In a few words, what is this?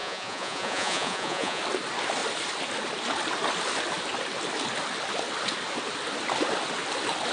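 water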